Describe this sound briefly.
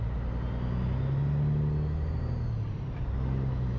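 Caterpillar C15 diesel engine of a Peterbilt 379 semi truck running under load at low speed, heard from the cab, its note rising and falling a few times as the truck works through a tight turn.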